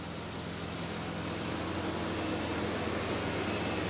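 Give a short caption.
John Deere tractor engine running steadily while pulling a hay mower-conditioner through the field, growing louder as it approaches.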